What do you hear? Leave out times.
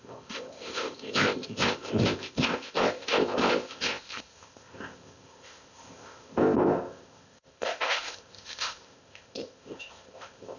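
Kitchen knife chopping leek on a plastic cutting board.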